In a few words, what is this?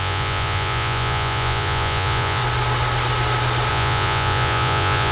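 tractor engine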